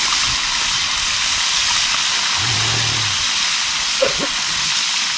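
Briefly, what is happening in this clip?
Fish frying in hot oil in a pan: a steady sizzle.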